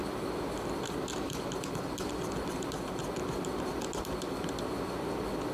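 Small, sharp clicks and ticks of a precision Torx T5 screwdriver turning the M.2 SSD retaining screw in a laptop, scattered irregularly from about a second in, over steady low background noise.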